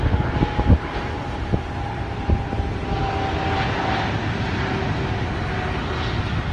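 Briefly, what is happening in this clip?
Boeing 777 twin-engine jet airliner spooling up for takeoff.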